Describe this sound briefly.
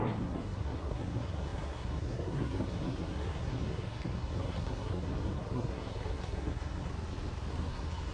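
Motorbike riding steadily along a paved road: engine and road noise under a heavy, steady wind rumble on the bike-mounted camera's microphone.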